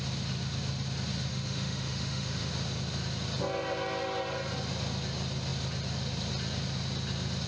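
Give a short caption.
Diesel freight locomotive horn sounding blasts for a grade crossing.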